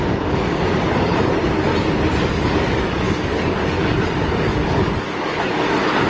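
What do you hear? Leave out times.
Fully loaded freight train of covered wagons rolling past: a steady, loud rumble and clatter of wagon wheels on the rails.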